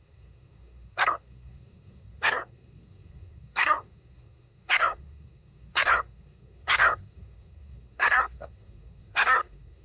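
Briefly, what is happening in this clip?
Grey francolin calling.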